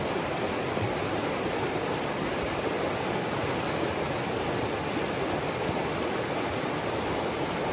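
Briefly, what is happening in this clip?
A fast, shallow mountain river rushing over stones: a steady, full rush of water.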